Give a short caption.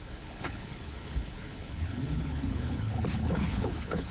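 Keys jangling in repeated bursts over steady vehicle noise with a low rumble, as in a moving car.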